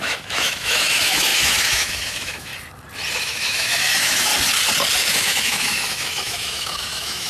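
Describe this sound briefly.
Traxxas TRX-4 RC crawler's electric motor and gears whining while its tyres crunch and scrape through dry grass and bark mulch, cutting in and out with the throttle in several short gaps.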